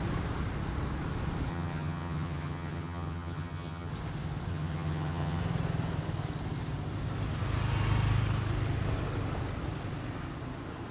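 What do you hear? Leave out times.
Steady street traffic noise.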